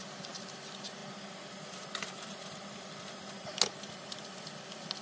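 Light paper rustling and small taps as napkin-covered index cards are handled on a tabletop, with a sharper click about three and a half seconds in.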